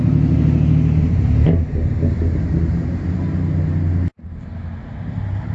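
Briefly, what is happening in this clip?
Steady low hum of a vehicle engine idling close by, with even low pitched lines.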